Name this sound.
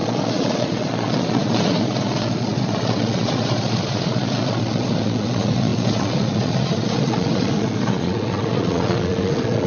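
wood shredder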